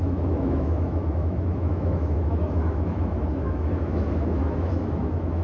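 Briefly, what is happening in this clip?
Metro-Cammell M-Train electric multiple unit running through a tunnel between stations, heard inside the passenger car: a loud, steady low rumble of wheels on rail and running gear.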